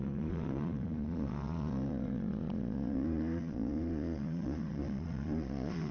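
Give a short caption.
Single-cylinder dirt bike engine being ridden hard, its pitch rising and falling again and again as the throttle is opened and closed through the gears.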